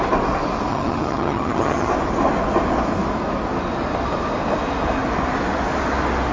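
Steady city street traffic noise: vehicles running past on a wet road.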